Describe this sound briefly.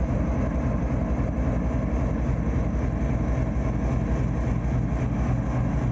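Diesel engine of a Pakistan Railways GEU-40 diesel-electric locomotive idling. It is a loud, steady low drone with a deep rumble.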